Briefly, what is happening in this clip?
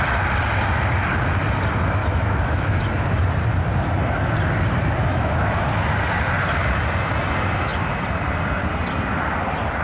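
Boeing C-17 Globemaster III's four Pratt & Whitney F117 turbofan engines running at taxi power as the aircraft taxis past.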